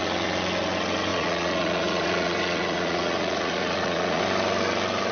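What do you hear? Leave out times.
Ace tractor's diesel engine running hard under the heavy load of pulling two harrows through ploughed soil.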